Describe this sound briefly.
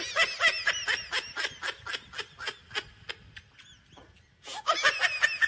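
High-pitched giggling laughter in quick rhythmic pulses, in three bouts.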